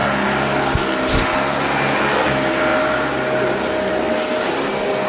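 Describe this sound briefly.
Dyson DC40 ball upright vacuum cleaner running steadily while pushed over carpet, its motor giving a constant whine over a rushing hiss of suction.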